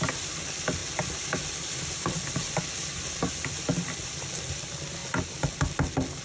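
Sliced onions sizzling in hot oil in a nonstick frying pan as they are sautéed to brown, stirred with a spatula that scrapes and taps against the pan. Scattered taps give way to a quick run of louder ones near the end.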